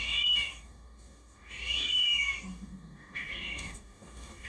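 Recorded cat meows played from a mobile phone to lure a cat out. Drawn-out meows of nearly identical shape repeat about every two seconds, with a shorter meow between them.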